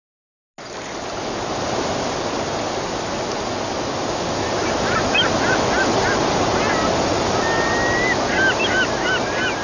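Steady outdoor ambient noise, cutting in after a second of silence, with a group of birds calling in short, quickly repeated notes from about four and a half seconds in until about a second before the end. One longer, level note sounds in the middle of the calling.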